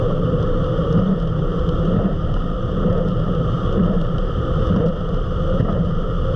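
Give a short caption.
Eliminator 31 XO Speedster powerboat running at high speed, around 65 to 80 mph: a loud, steady drone of its engines mixed with the rush of wind and water.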